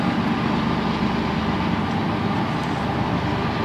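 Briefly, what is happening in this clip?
Union Pacific diesel locomotives leading a loaded coal train, their engines running with a steady hum that grows gradually louder as the train draws nearer.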